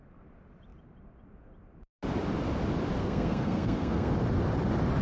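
Rushing white water of a rocky mountain stream tumbling over boulders, loud and steady. It cuts in about two seconds in after a faint, quiet stretch and stops abruptly just before the end.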